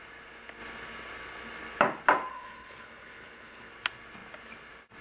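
Glass dishes clinking: two sharp knocks about two seconds in, the second ringing briefly, then a lighter click near the end, as sliced apples are tipped from a glass bowl into a glass pie dish and the bowl is set down.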